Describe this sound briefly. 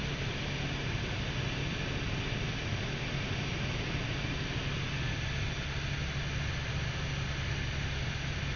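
Helicopter in flight heard from inside the cabin: a steady drone of rotor and engine, a low even hum under a broad hiss.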